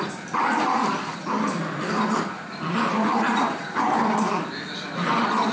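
Dog growling in about five rough bursts, a play growl during a tug-of-war over a rope; the loudest bursts come about half a second in and at about four seconds.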